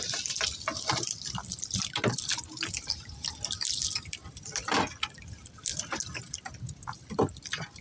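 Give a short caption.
Seawater dripping and splashing in irregular drops and small splashes, as a wet gill net is hauled into the boat.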